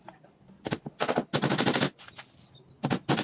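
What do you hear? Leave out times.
Cordless impact driver driving screws through a plywood panel into a wooden frame.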